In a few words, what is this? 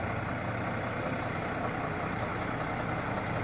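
fire truck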